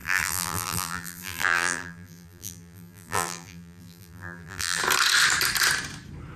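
Small plastic watchmaking hand-setting tips rattling in a clear plastic cup and being shaken out into the hand, with sharp clicks as pieces tap together. A louder clatter of handling comes near the end.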